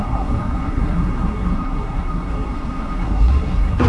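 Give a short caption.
Steady low traffic rumble at an intersection.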